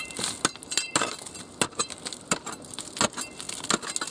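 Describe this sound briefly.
Small metal hand tool chipping and scraping at a rocky tunnel wall.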